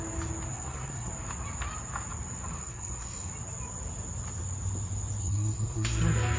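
Crickets trilling outdoors as one steady, unbroken high note, with a low rumble underneath.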